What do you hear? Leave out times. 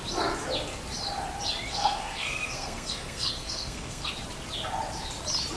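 Several birds chirping and calling: a dense, continuous run of short high chirps, with lower calls scattered among them.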